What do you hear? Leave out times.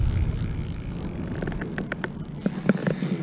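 Steady high-pitched insect drone throughout.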